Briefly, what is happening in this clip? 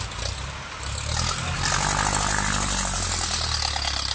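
Ford 6610 and 6600 tractors' three-cylinder diesel engines working under load through loud exhaust pipes while pushing rocky dirt with a front blade.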